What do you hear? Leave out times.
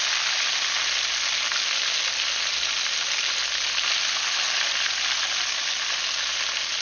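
Chicken pieces frying in hot grapeseed oil in a cast-iron skillet.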